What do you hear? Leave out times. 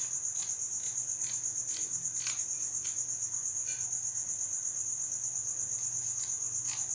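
Crickets trilling in one steady high-pitched drone, with scattered short clicks and snips as scissors cut into a snakehead fish.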